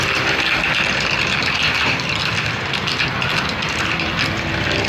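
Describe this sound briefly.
Chocolate chips being eaten: a dense run of crackly crunching and chewing clicks over a steady hiss.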